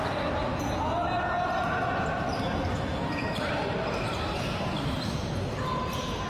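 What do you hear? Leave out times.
Basketball bouncing on a hard court, with repeated knocks of play, under people's voices shouting and calling out across the court.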